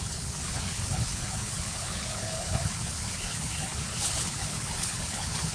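Steady outdoor background noise with a low rumble, and a few faint clicks past the middle.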